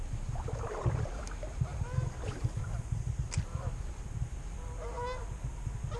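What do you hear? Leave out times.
A small flock of geese flying over and honking.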